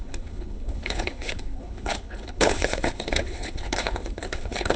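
Handling noise as neckband earphones are pulled out of a moulded packaging tray: light clicks and scrapes, with a louder rustling crinkle about two and a half seconds in.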